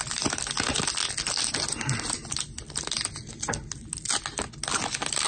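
Foil Pokémon booster pack wrapper being torn open and crinkled by hand, a run of irregular crackles and rips.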